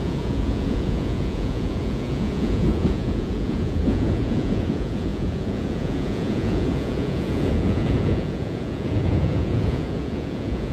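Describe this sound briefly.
R179 subway car running at speed, heard from inside the car: a steady low rumble of wheels on the rails.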